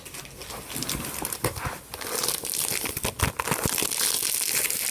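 Crinkly foil booster-pack wrappers being crumpled and handled, with a few sharp clicks; the crinkling builds and is loudest about four seconds in.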